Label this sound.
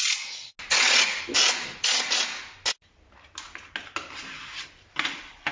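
sanding block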